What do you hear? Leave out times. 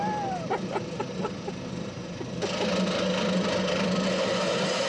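Pickup truck's engine idling steadily.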